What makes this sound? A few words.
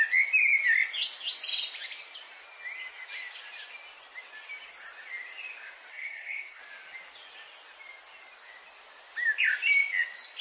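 bird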